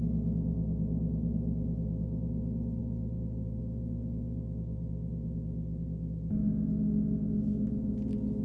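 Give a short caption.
Large hammered gong played with a soft felt mallet.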